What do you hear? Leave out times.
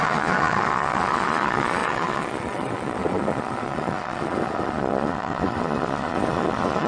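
Vintage double-decker buses driving along the road in procession, their engines running as they approach and pass close by one after another.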